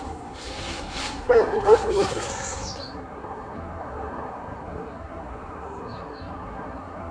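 Straw broom sweeping fallen leaves, several scraping strokes, with a short wavering animal cry about one and a half seconds in. After that only faint outdoor background with a couple of small bird chirps.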